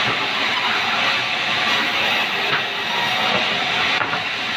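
Sawmill bandsaw cutting a pucung hardwood plank: a loud, steady hissing rasp of the band blade through the wood over the running machine.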